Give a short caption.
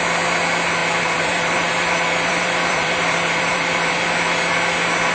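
Electric heat gun running steadily, its fan blowing hot air with an even, constant hum.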